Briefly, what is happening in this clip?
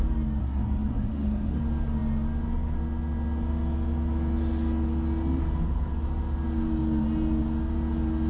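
Cat excavator's diesel engine and hydraulic pump running steadily while it digs, with a steady whine. The pitch sags briefly a few times and recovers as the hydraulics take load.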